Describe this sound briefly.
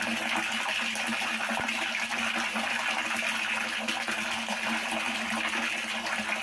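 A stream of water pouring into standing water, splashing steadily and continuously without a break.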